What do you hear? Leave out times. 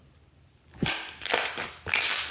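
Hands squeezing, pressing and stretching a glossy clear slime full of glitter and sequins, making sticky squelches and crackles.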